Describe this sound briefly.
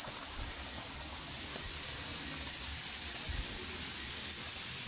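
Steady, high-pitched drone of a forest insect chorus, holding one pitch without a break, over a low rumble.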